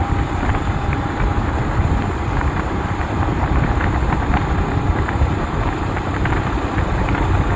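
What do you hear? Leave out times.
Wind buffeting the phone's microphone on a moving motorcycle: a steady rushing rumble with the motorcycle running beneath it, and a few brief crackles of handling noise.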